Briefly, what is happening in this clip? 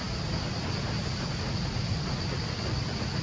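A steady, high-pitched insect chorus, one unbroken drone, over faint even background noise.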